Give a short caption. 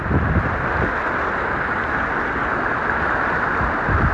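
Steady rushing noise of a vehicle moving along a storm-flooded street in strong wind, with a few low gusts buffeting the microphone.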